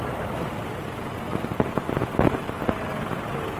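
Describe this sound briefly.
Raindrops tapping on the phone's microphone: scattered sharp ticks over a low steady hiss.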